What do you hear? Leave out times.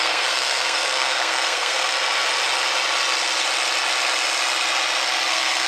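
Turbocharged International Harvester farm tractor engine working hard under full load as it pulls the weight-transfer sled, a loud, steady, rattly drone with a thin whistle on top.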